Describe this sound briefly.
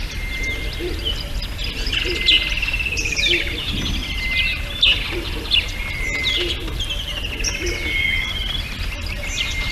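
Birdsong chorus: many small birds chirping and trilling.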